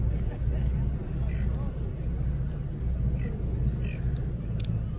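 Butter knife being worked around the inside of a coconut shell to loosen the flesh, heard only as a couple of faint clicks near the end, over a steady low outdoor rumble.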